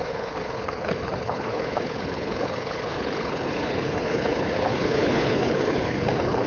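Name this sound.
motorcycle engine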